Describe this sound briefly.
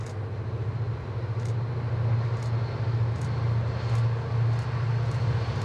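Freight train rolling by, the noise of its cars and wheels filling the air.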